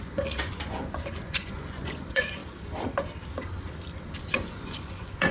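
Wooden spoon stirring soaked rice into a wet chicken curry in a pressure cooker pot. Soft scraping with a knock against the pot about every second, and a quick run of knocks near the end.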